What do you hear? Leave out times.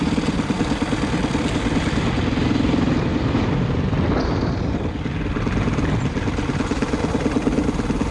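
Honda CRF450X's single-cylinder four-stroke engine running steadily, without revving.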